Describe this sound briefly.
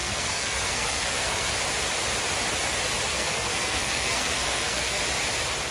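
Steady rush of the 9/11 Memorial reflecting pool's waterfalls, water sheeting down the granite walls into the pool and the central void.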